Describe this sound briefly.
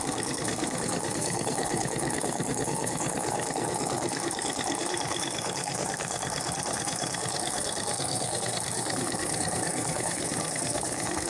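Homemade single-cylinder steam engine running fast on its first run: a rapid, even chuffing beat of exhaust steam and piston strokes that holds steady.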